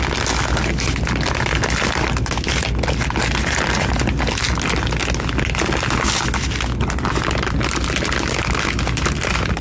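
Resealable plastic bags full of round stone beads being picked up and handled, the plastic crinkling and crackling continuously with many small sharp crackles.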